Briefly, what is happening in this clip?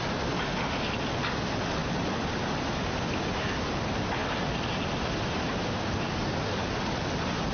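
Tsunami floodwater rushing through a port, a loud, steady wash of noise that does not let up.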